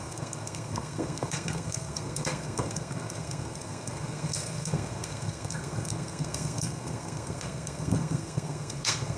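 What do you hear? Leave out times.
Wood fire in a fireplace crackling, with irregular sharp pops and snaps throughout.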